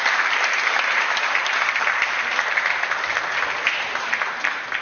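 Audience applauding: dense clapping of a small crowd, tapering off near the end.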